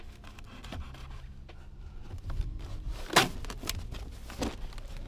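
Large cardboard shipping box being cut and torn open by hand: scraping and rubbing of cardboard with a few sharp tearing strokes, the loudest about three seconds in.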